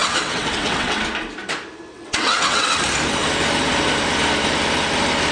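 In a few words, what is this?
sawmill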